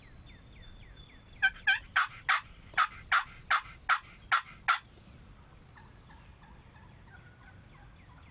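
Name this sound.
turkey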